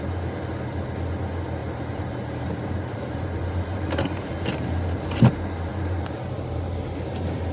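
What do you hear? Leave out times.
Car interior noise while driving slowly on snowy streets: a steady low hum of engine and tyres heard from inside the cabin.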